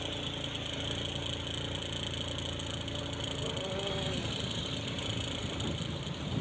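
Steady low rumble of a running motor-vehicle engine mixed with road noise, holding level throughout.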